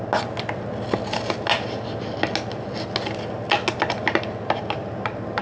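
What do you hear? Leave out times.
Plastic blister pack being pulled open by hand: an irregular run of crackles and clicks from the stiff plastic and card.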